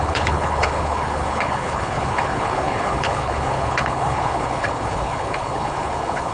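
Knife point being jabbed into the plastic cap of a gallon water jug to punch holes in it: a dozen or so small sharp clicks and ticks at an irregular pace, roughly one every half second, over a low steady background hum.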